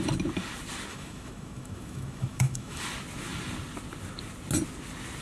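Three sharp small clicks, roughly two seconds apart, from handling of fly-tying thread and tools at the vice, over quiet room tone.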